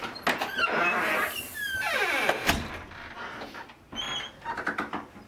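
A house's front door being opened and shut: knocks and a long scraping, squeaky stretch, then a sharp click about two and a half seconds in, followed by lighter clicks and bumps.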